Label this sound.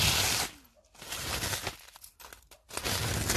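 ice scraping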